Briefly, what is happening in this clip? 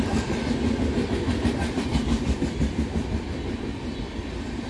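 Indian Railways express passenger coaches rolling past on the track.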